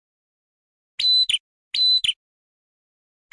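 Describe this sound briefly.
Male ashy tailorbird calling.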